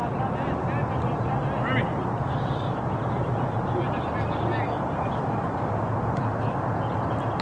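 Outdoor ballpark ambience: background crowd voices over a steady low hum, with scattered short high chirps.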